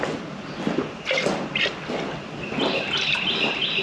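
Small metal cans of wood stain being handled and poured into a bucket, with a couple of light clinks about a second in. In the second half a high chirping call repeats a few times a second.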